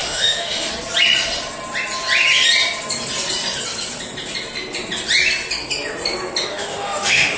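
Cockatiels calling: a flock giving short, harsh, rising squawks, one after another about every second or so.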